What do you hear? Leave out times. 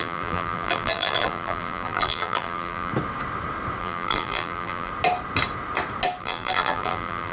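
Light metallic clinks and taps, metal parts and tools knocking on a milling machine's steel table and vise, in irregular clusters with a short ring, over a steady machine hum.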